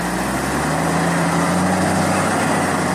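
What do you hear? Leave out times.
Diesel dump truck, fully loaded with sand, with its engine running steadily as it drives across loose sand.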